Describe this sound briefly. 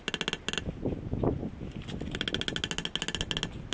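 Hand hammer beating hot rebar flat on a metal block while forging a knife blade.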